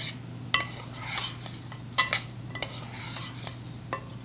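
A metal spoon stirring dry orzo pasta coated in oil in a stainless steel pot: scraping with irregular clinks against the pot.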